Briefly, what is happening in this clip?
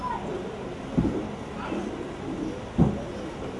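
A karate student's solo demonstration.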